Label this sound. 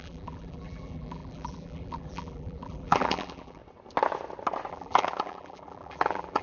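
paddle ball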